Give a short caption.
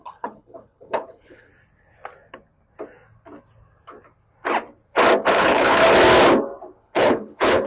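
Cordless impact wrench spinning the nut on a mower deck-wheel bolt: a short burst.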